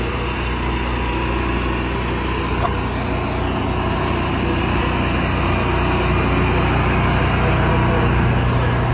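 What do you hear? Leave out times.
Steady low hum of an idling engine.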